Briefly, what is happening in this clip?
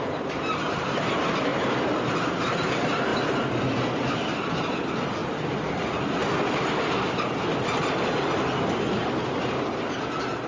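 Freight cars of a long CN mixed-freight manifest train rolling past close by, steel wheels running over the rails.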